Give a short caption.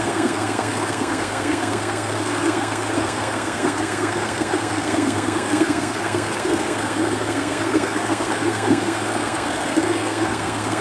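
Shallow creek running steadily over a rocky riffle.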